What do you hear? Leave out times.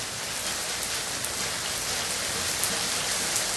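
Steady rain: an even hiss with scattered ticks of drops.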